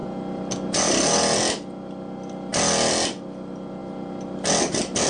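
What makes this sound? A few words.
air chisel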